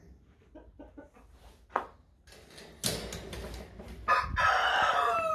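Hens clucking softly, then a rooster crows loudly near the end, a call of about a second and a half that falls in pitch as it finishes. A short burst of scuffing noise comes about two and a half seconds in.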